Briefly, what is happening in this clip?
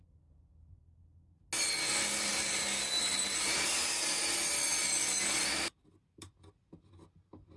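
Woodworking power tools in turn.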